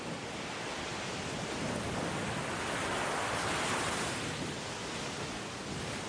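Sea waves washing in, a swell of surf that builds to a peak about three and a half seconds in and then falls back.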